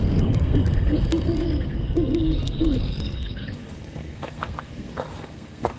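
An owl hooting: a run of wavering hoots over a heavy low rumble, with faint high chirps. About three and a half seconds in, the rumble gives way to a quieter background with a few soft knocks.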